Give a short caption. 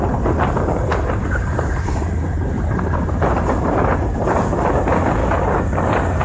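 A vehicle on the move: steady low engine and road noise, with uneven rushes of noise coming and going over it.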